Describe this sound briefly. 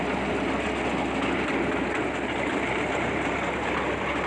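Truck-mounted rotary borewell drilling rig running, drilling into sandy ground: a steady mechanical din from its engine and turning drill head, with frequent irregular knocks and clatter.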